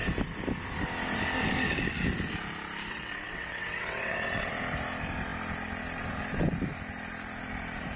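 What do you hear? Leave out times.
Small petrol engine of a motorized pesticide sprayer running steadily while the crop is sprayed, its note shifting a few times.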